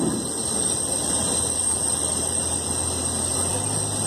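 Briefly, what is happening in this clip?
Steady machine noise with a high whine from the Antonov An-225 standing with its nose cargo door open.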